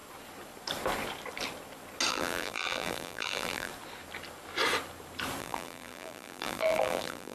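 Close eating noises: irregular bouts of chewing and noodle slurping, with chopsticks and lobster shell clicking against an aluminium foil pan. The loudest cluster comes about three seconds in.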